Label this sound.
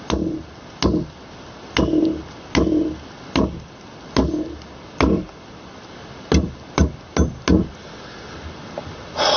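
knife chopping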